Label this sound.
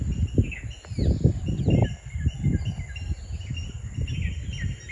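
bird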